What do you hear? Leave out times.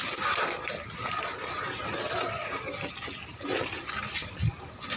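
Liquid fertilizer being poured from a container onto the soil of potted plants: an uneven splashing and trickling.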